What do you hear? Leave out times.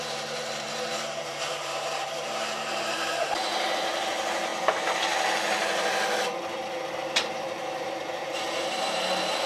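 Bandsaw cutting curves through a thick softwood board: the blade hisses steadily through the wood over the machine's low hum.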